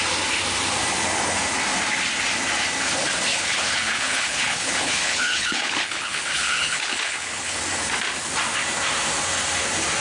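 Steady hiss throughout, with a single sharp bang about five and a half seconds in that fits the agility teeter-totter's board dropping onto the ground as the dog crosses it.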